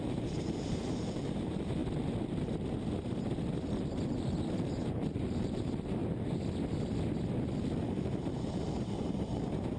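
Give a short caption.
Steady, loud rush of wind and road noise at a low, car-mounted camera on a Nissan GT-R cruising at speed.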